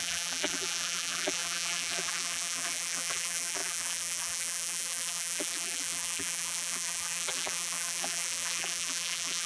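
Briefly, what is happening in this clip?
Stewed beef with onion and carrot sizzling loudly in a frying pan on a portable gas stove.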